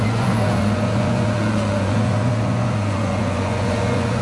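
Caterpillar wheel loader's diesel engine running steadily under load as the machine pushes sand with its bucket: a constant low drone with a faint high whine above it.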